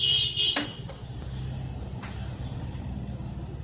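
Mitsubishi Strada L200 pickup's engine running steadily with the hood open, a low even hum. A loud, brief high-pitched hiss comes just after the start and lasts about half a second.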